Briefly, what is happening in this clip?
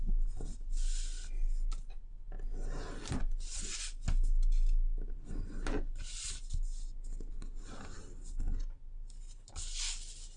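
A sheet of paper being folded and creased by hand on a cutting mat: repeated rustling swishes as it is handled and slid, with sharp crisp snaps as the folds are pressed flat.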